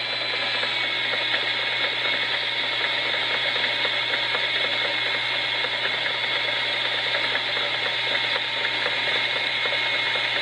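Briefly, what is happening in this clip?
A die grinder spinning a small burr at medium speed, boring into a rubber stopper turning in a lathe, with the lathe running: a loud, steady high whine over a grinding noise.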